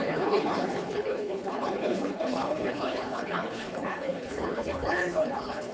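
Chatter of many boys' voices overlapping in a hall, with no single speaker standing out.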